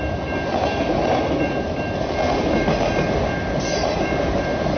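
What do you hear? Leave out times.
Freight train cars rolling steadily past, wheels clicking over the rail joints, with faint high-pitched whines coming and going above the rumble.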